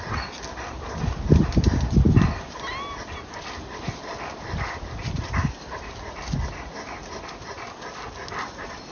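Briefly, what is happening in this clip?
A dog panting quietly below the tree, with a few low rumbles.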